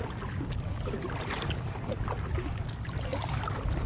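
Kayak paddle dipping into the water, with many small, irregular splashes and drips, over a steady low rumble.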